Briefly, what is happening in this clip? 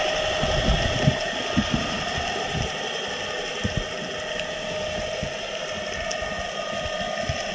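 Underwater recording: a steady mechanical hum with several constant pitches.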